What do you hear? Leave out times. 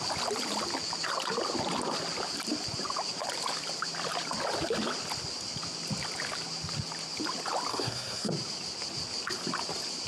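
Canoe paddle strokes in calm river water: irregular splashes, drips and light knocks.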